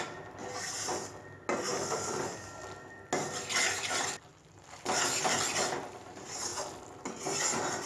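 A spatula scraping and stirring thick wheat flour and ghee around a metal kadhai, in repeated rasping strokes with short pauses between them. This is the slow roasting of the flour in ghee, the first stage of making sukhdi.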